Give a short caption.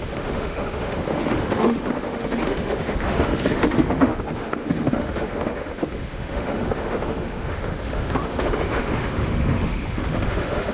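Mountain bike riding down a rough trail: steady tyre and wind noise with frequent knocks and rattles over rocks, and wind buffeting the microphone.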